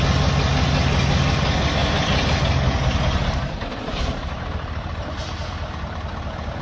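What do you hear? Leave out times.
Mitsubishi Fuso heavy truck's diesel engine pulling a full load of logs over a dirt track.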